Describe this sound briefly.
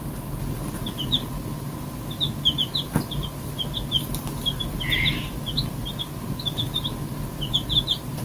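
Silver Laced Wyandotte chicks peeping.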